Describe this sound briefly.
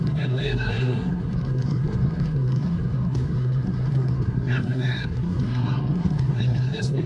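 Steady low drone of engine and road noise inside the cabin of a 2017 Honda Civic EX-T with the 1.5T engine, driving at steady speed, with a man talking over it.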